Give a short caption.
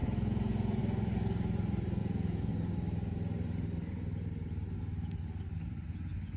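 Subaru Robin SP170 6-horsepower single-cylinder engine on a scooter running under way.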